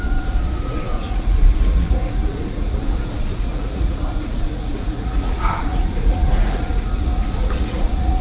永安宮, 蘇澳鎮港邊里 - in front of the temple
In the square, in front of the temple, Hot weather, Traffic Sound, Birdsong sound, Small village
28 July 2014, 17:46